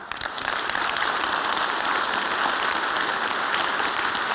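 Audience applauding: many hands clapping, starting abruptly and swelling to full within the first second, then holding steady.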